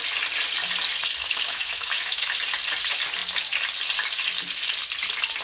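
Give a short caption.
Battered chicken feet deep-frying in hot oil in an aluminium kadai: a dense, crackling sizzle of many fine pops, with steel tongs now and then touching the pan as the pieces are turned.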